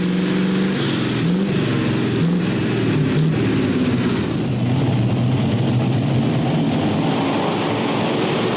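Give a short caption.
A pulling tractor's engine runs hard at full throttle at a steady pitch.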